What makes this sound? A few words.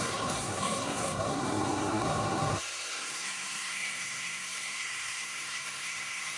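angle grinder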